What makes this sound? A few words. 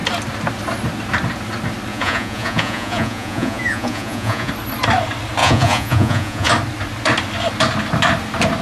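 dog claws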